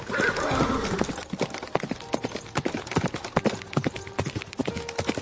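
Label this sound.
animal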